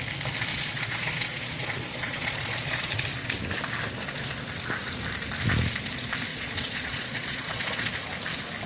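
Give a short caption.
Light rain falling steadily on wet paving tiles, an even crackling patter.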